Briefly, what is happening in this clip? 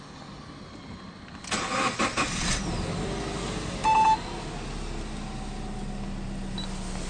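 Dashboard warning chimes beep several times.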